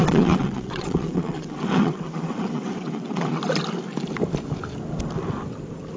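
Choppy lake water lapping, with wind buffeting the microphone and scattered small clicks and rustles of close handling.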